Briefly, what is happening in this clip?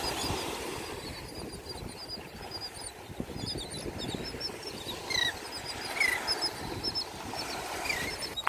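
A beach flock of royal terns and gulls calling: many short high calls and chattering runs of notes.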